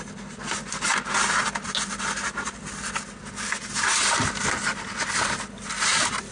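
Photo print and cardboard mount being handled: paper and card rubbing and sliding with small ticks, as a loose photograph is worked back into its mount. The rustling is busiest around the middle and again a little later.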